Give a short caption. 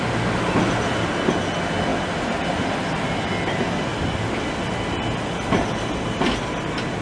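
Alstom Citadis tram passing close by, its wheels running on the rails in a steady rumble, with a few short sharp clicks from the wheels and track.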